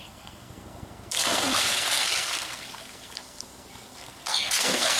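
Two splashes of children diving into a swimming pool, about three seconds apart, each a sudden loud splash that dies away over a second or so.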